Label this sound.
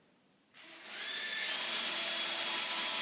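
power tool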